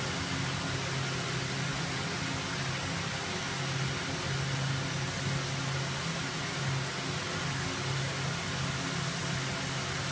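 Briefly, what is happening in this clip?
LB-2000 two-ply yarn twisting machine running: a steady whirring hiss from its many spinning spindles, with a low steady hum underneath.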